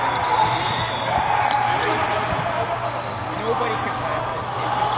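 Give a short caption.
Indoor volleyball play in a large dome hall: indistinct voices of players, a volleyball being hit and bounced, and brief sneaker squeaks on the court. A steady low hum runs underneath.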